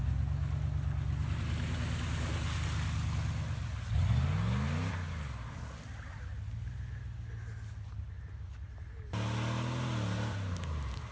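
Dodge Ram 1500 pickup's V8 running at low speed through mud, then revving hard about four seconds in, its pitch rising as the spinning tyres fling mud. It revs up again about nine and a half seconds in, then sounds fainter as the truck pulls away.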